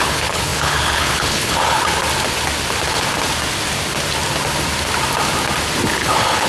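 Steady rain pattering on a hunting ground blind, with many separate drops ticking sharply through it.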